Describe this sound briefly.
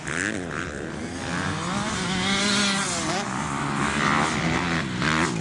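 Several motocross bikes racing past on a dirt track, their engines revving up and down as the riders accelerate through a bend.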